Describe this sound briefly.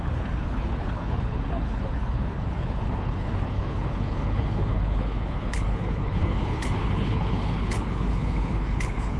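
Steady traffic noise of a busy city road, with vehicles running and passing and a continuous low hum.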